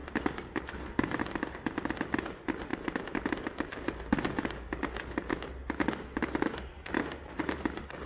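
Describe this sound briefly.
Fireworks display: aerial shells bursting in quick succession, a dense, unbroken run of bangs.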